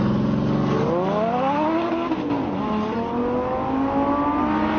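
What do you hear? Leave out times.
Bugatti Veyron's quad-turbo W16 engine idling steadily.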